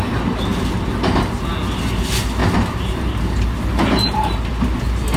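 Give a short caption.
JR West 223 series electric train running at speed, heard from behind the driver's cab window: a steady low rumble with frequent sharp clacks from the wheels on the track.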